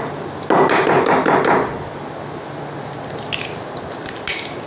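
An egg being cracked and separated by hand: a quick run of sharp cracking clicks from the shell about a second in, then a few fainter clicks as the shell halves touch while the yolk is passed between them.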